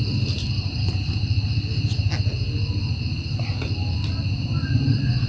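Crickets chirping in a steady, continuous high-pitched chorus, over a faint low rumble.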